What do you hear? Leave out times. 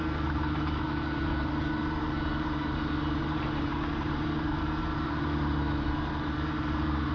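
John Deere 755 compact utility tractor's three-cylinder diesel running steadily under load while a rear box blade drags through loose gravel, with a gritty scraping of stone beneath the engine note.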